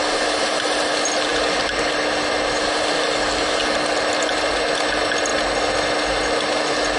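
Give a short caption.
Suction blower of an RC model suction excavator truck running steadily, a whine over a hiss, as its suction pipe draws up spilled soil.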